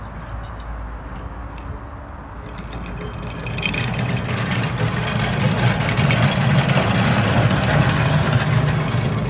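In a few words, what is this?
vehicle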